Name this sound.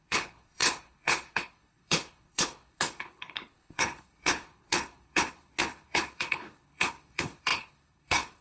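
hammer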